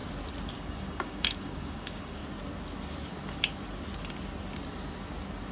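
Fingers kneading a small lump of bread dough in a tiny metal bowl: soft squishing with scattered light clicks, the two sharpest about one and three seconds in, over a steady low hum.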